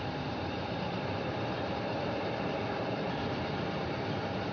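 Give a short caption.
Heavy diesel mining machinery running steadily, a constant engine and machine noise.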